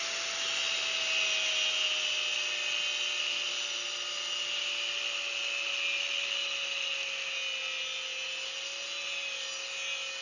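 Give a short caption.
Electric angle grinder with an abrasive disc grinding a steel bar. Its motor whine sinks in pitch as the disc bears on the metal and rises when it is eased off, under a gritty grinding noise.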